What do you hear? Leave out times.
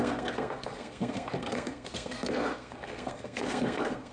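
Plastic kit parts and packaging being handled in a cardboard box: plastic pieces clattering against each other, with rustling paper and plastic bags, in a series of short scrapes and knocks.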